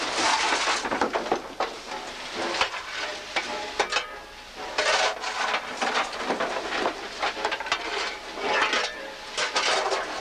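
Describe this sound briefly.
Coal-handling tools, a steel shovel and coal hammer, clattering and scraping against lumps of coal and the steel plate of a steam locomotive's tender, in irregular sharp knocks.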